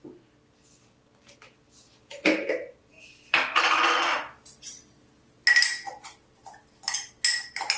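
Glass jars clinking and knocking on a wooden table as baking ingredients are handled. About three seconds in there is a second-long scraping rush, the loudest sound, followed by a run of sharp, ringing clinks.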